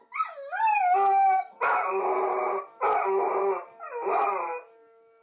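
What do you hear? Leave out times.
Golden retriever howling in three long bouts, each opening with a wavering, rising howl that breaks into a run of short howled notes. It is answering a tornado siren, which sounds as a faint steady tone underneath.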